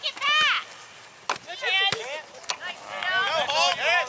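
Raised voices of sideline spectators shouting to youth soccer players, in several short calls. A few sharp knocks come in between, about one and a half, two and nearly three seconds in.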